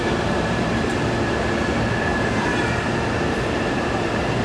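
Hankyu 1000 series electric train standing at a station platform, its equipment giving a steady hum with a thin, even whine above it.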